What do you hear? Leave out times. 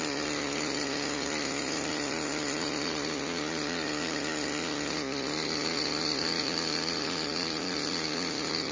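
Pneumatic hand machine (air carving hammer) fitted with a carbide cup chisel, running with a steady rapid buzz as it pecks the surface of granite.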